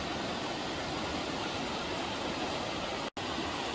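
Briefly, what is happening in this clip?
Steady rushing of a mountain river's rapids over rocks.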